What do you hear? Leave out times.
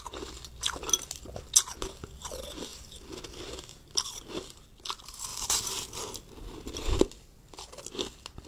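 Close-up crunching and chewing of frozen, crumbly ice chunks: each bite breaks into a quick run of sharp crackles, with chewing between bites.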